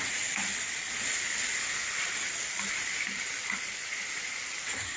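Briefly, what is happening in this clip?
Raw chicken pieces sizzling in hot oil and spice masala in a pan while a wooden spatula stirs them. The spatula knocks lightly against the pan now and then, and the sizzle grows gradually quieter.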